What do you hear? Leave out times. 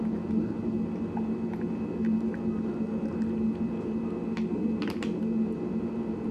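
Rabbit chewing blueberries: small wet squishing and clicking sounds.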